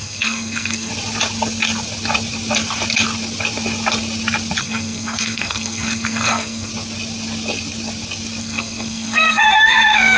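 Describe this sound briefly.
Close-up mouth sounds of someone eating soft idli by hand: small wet smacks and clicks of chewing.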